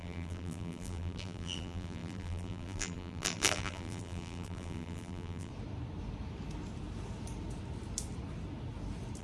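Steady low room hum with scattered small clicks and a brief clatter about three seconds in, from hairstyling tools being handled while mannequin hair is parted and sectioned.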